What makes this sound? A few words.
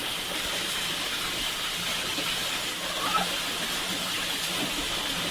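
farmyard ambience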